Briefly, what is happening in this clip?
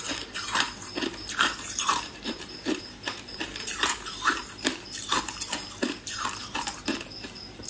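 A person biting and chewing hard ice close to the microphone.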